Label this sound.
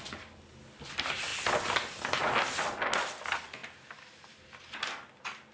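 paper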